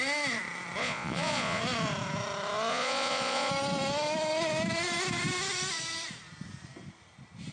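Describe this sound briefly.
HPI Savage X 4.6 nitro RC truck's small two-stroke glow engine with an LRP exhaust, revving up and down over and over, its pitch rising and falling.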